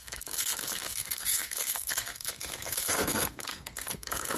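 Foil wrapper of a Magic: The Gathering Zendikar Rising booster pack being torn open and crinkled by hand: irregular crackling and ripping, loudest near the end as the wrapper is pulled apart.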